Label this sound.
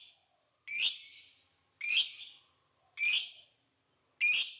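lovebird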